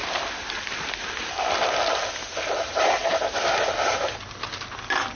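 Plastic bags of whole fish rustling and crinkling as they are handled and packed in a cooler, with scattered small clicks, then a sharp click near the end.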